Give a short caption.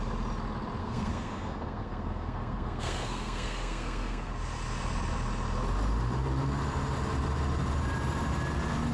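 Class 170 Turbostar diesel multiple unit running along the platform, its underfloor diesel engines droning and wheels rumbling on the rails.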